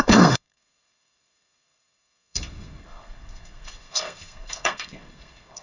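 A man's brief wordless vocal sound, picked up close on the race caller's microphone, in the first moment. The sound then cuts to dead silence for about two seconds, then returns as faint, indistinct background noise with a few soft clicks.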